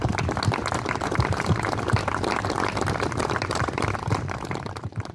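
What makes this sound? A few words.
applause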